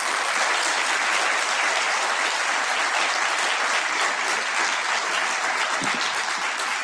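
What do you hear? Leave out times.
Audience applauding steadily.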